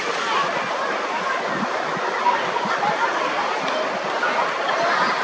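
Distant, indistinct voices over a steady rushing background noise.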